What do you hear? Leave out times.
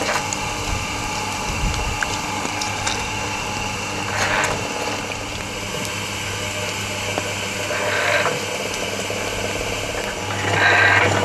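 Knife work on lemons at a table.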